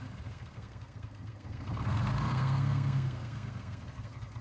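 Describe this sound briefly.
Detroit Diesel 6-71 inline-six two-stroke diesel running just after start-up.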